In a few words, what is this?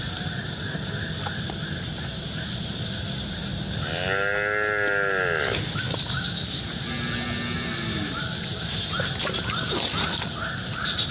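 cow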